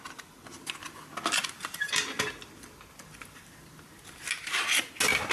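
Hard plastic Zip disk cases clicking and clacking as one is lifted off a stack and handled, with a cluster of louder clacks near the end as the case is opened.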